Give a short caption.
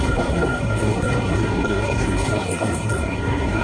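Wagons of a long, heavily loaded container freight train rolling past in a steady rumble, with scattered clicks of wheels over rail joints. Several steady high tones ring through it the whole time.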